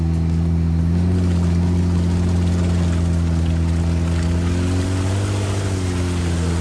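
Jeep Wrangler engine running hard under load as its mud-terrain tires spin through deep swamp mud, churning and splashing mud and water. The engine note holds steady, rising and falling slightly about five and a half seconds in.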